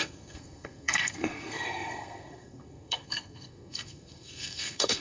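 River cane shafts being handled, giving a few sharp clicks and clacks with a short rustle between them; the loudest pair of knocks comes near the end as a shaft is drawn from a bundle of cane.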